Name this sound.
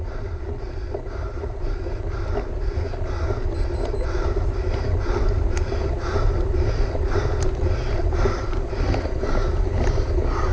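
wind noise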